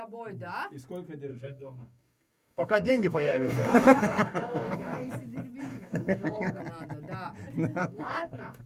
Riezupe sand cave excursion
Excusion in Riezupe quartz sand caves. 11 meters under ground.
Latvija, 12 July 2021